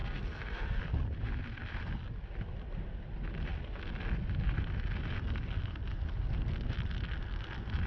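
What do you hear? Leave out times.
Wind buffeting the microphone of a moving camera, with the hiss of tyres rolling over a wet, snow-dusted path underneath.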